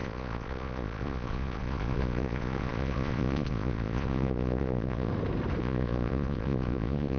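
Wind buffeting the action-camera microphone and the tyres of a mountain bike rolling down a gravel track, growing louder about one and a half seconds in as the bike picks up speed. Scattered clicks and rattles come from stones and the bike.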